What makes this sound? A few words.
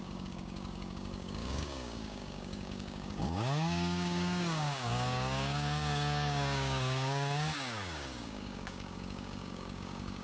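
chainsaw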